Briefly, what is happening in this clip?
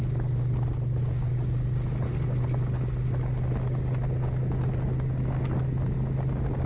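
Motorcycle engine running under way, with wind rushing over the microphone.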